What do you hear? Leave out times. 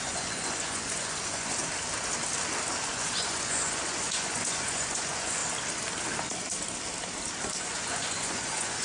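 Steady rain falling, with many small drop hits ticking through the hiss.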